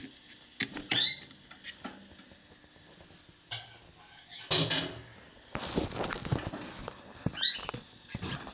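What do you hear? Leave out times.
Canaries chirping.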